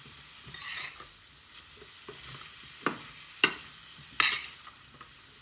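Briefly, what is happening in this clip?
Green beans, shrimp and onion sizzling steadily in a stainless steel frying pan while a metal spoon stirs them.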